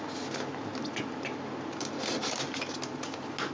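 Cardboard packaging being handled and opened: light scraping and rustling of the box, with a few sharper taps about three-quarters of the way in and near the end.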